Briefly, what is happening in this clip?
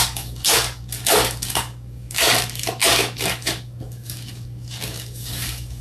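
A cheap poster-style picture frame, its glass and its backing board being handled on a rug.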